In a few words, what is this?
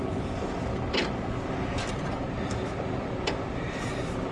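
bolt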